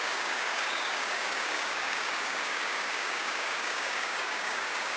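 Large arena audience applauding steadily, a dense even wash of clapping.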